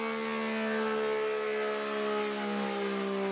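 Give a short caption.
A sport motorcycle spinning a chassis-dynamometer roller at high speed, its tone falling slowly and steadily as engine and roller wind down after a pull.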